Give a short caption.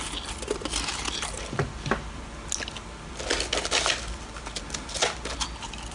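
Powdery chunks of freezer frost being bitten and chewed, soft crunches scattered throughout.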